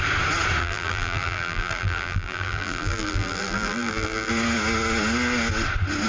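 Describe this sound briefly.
Small minibike engine revving hard as it is ridden along a dirt trail, its pitch repeatedly climbing and dropping as the throttle and gears change. A low rumble of wind on the helmet camera's microphone runs underneath.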